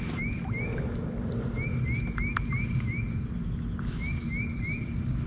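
A songbird singing phrases of short rising whistled notes, four to six quick notes in each, repeated four times, over a steady low hum and a few small clicks.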